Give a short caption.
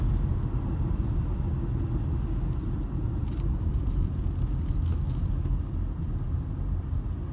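Steady low road and engine rumble of a moving car, heard inside its cabin.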